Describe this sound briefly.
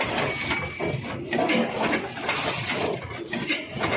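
Automatic pet-food weighing and packing machine running, with dense, irregular clattering and clicking from its mechanisms.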